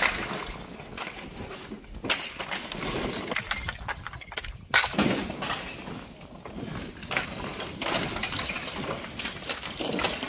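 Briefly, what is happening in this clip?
Flat natural stone slabs clattering and clinking as they are tossed from a truck bed onto a heap of stones, in many irregular hits.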